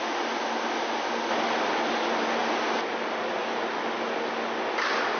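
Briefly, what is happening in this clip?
Steady rushing, fan-like noise of a stationary electric train's air-conditioning and ventilation equipment running at the platform.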